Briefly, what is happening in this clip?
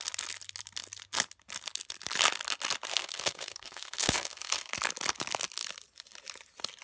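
Thin clear plastic wrapper crinkling and tearing as it is peeled open by hand.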